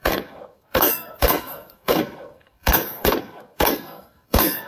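Eight rifle shots from a short-barreled AR-style rifle, fired at an uneven pace about half a second to three-quarters of a second apart, with steel targets clanging and ringing briefly after the hits.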